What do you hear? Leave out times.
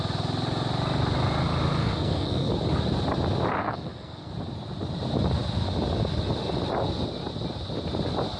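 Motorcycle running along a rough dirt road, with jolts and rattles from the uneven surface and a steady high-pitched whine over the engine.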